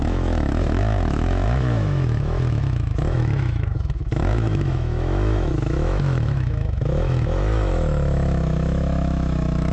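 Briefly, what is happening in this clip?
Honda CR500 two-stroke single-cylinder dirt bike engine running and revving up and down in bursts while climbing a rough, rocky trail, with occasional knocks and clatter from the ground and the bike.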